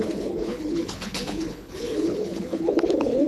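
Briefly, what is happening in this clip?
Domestic white pigeons cooing over and over, the low coos following and overlapping one another almost without a break.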